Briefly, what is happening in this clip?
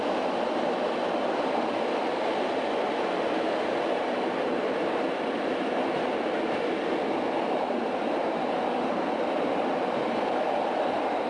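Inside a passenger carriage of a locomotive-hauled train running at speed through a railway tunnel: steady, loud rolling noise of wheels on track.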